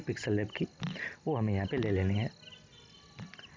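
A man's voice talking briefly in the first half, then a quieter stretch with only a faint, high-pitched background sound.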